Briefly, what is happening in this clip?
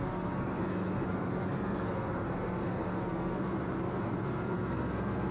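A moving vehicle heard from inside: its engine runs with a constant low hum over steady tyre noise on a wet road.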